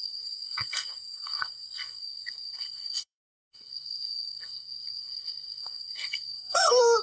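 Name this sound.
insect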